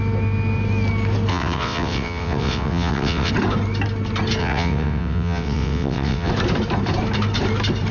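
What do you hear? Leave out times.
John Deere 1010G forwarder's diesel engine running steadily under hydraulic load, with a thin hydraulic whine rising and falling as the crane works.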